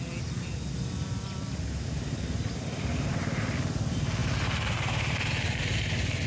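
A motor vehicle engine runs steadily and gets louder about halfway through, adding a rising hiss.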